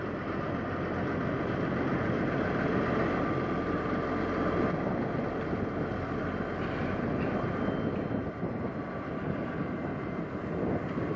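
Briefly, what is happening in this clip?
Kenworth semi truck's diesel engine running steadily as the tractor-trailer drives slowly past.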